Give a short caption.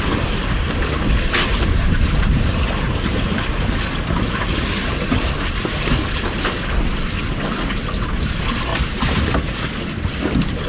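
Sailing yacht under sail: steady wind buffeting the microphone and water rushing along the hull, with a few sharp knocks from the boat.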